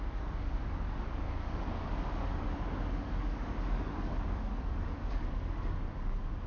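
Steady city street noise with a low rumble of road traffic.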